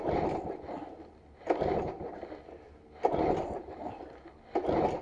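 Briggs & Stratton engine on a petrol push mower being pull-started: four pulls of the recoil starter cord about a second and a half apart, and the engine turns over each time without catching. The owner puts this down to the mower not having been started for a while and being low on fuel.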